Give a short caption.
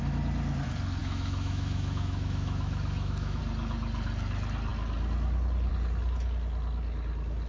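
1990 Oldsmobile Cutlass Supreme's 3.1-litre V6 running cold through a single Thrush turbo muffler.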